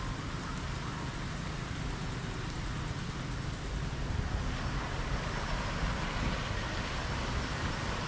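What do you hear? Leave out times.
Steady outdoor background noise of distant city traffic.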